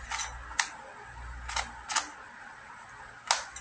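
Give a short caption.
QiYi 2x2x3 cuboid puzzle's plastic layers being turned by hand: a stream of sharp clicks and clacks as the pieces snap into place.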